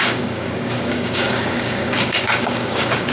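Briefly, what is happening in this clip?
Scattered short rustles and clicks as plastic toy packaging and a plastic doll with its parts are handled.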